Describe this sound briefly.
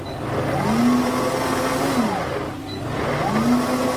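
Electric countertop blender pulsed on and off, grinding washed black-eyed peas with little water into a thick batter.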